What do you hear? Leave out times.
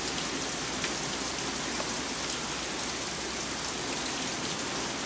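Heavy rain pouring down steadily, with a few single drips ticking through it.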